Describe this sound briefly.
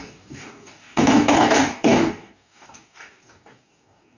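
Handling noises from a plastic tub and metal snake tongs: soft clicks and knocks.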